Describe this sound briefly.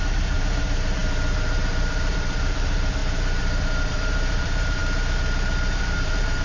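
BMW E36's M43 four-cylinder engine idling steadily.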